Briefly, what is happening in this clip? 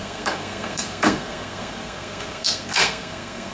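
Technics SL-P777 CD player's disc tray finishing its close with a brief motor whirr.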